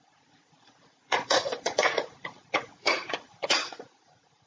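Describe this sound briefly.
Hard plastic model-kit parts clicking and clacking against each other as they are handled and fitted together.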